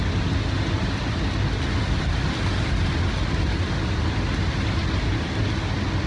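Steady background noise: an even hiss with a low rumble underneath, holding level throughout with no distinct events.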